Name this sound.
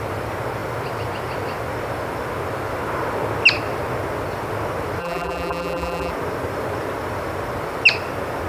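marmot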